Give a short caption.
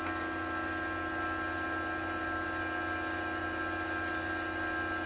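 Steady electrical hum made of several fixed tones.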